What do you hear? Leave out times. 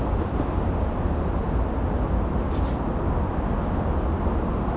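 A steady low rushing noise with no clear tone.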